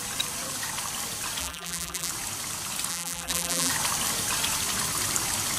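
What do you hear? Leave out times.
Chicken korma simmering in a pot of oil and juices under freshly added cream.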